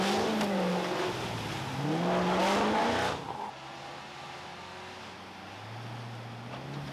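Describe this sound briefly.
Off-road 4WD engines revving up and down as the tyres spin and churn through deep mud and water.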